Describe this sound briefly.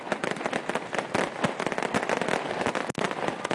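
Fireworks display in a sustained volley.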